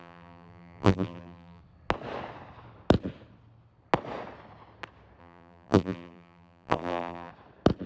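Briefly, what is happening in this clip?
Multi-shot aerial firework cake firing shot after shot.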